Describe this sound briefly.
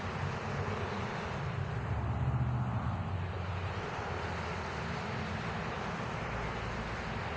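Street traffic: cars and a bus driving past on the road, with wind buffeting the microphone.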